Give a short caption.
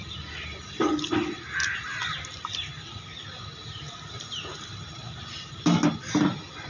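Fish pieces simmering in water in a metal pot, a steady bubbling as a fish stock (yakhni) cooks.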